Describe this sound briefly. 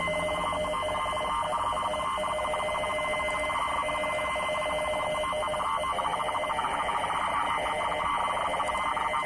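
Deutscher Wetterdienst 50-baud RTTY (radioteletype) weather broadcast on shortwave, heard through a receiver's speaker: a fast, steady warble between two tones over band hiss, carrying the marine forecast as it is decoded.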